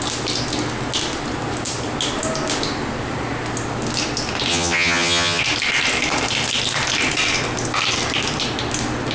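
Cumin seeds, dried red chillies and bay leaves frying in hot mustard oil in a metal kadai: a steady sizzle with many sharp crackles and pops, busiest in the middle.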